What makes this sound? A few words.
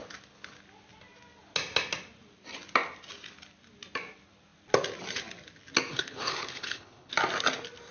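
ladle and pot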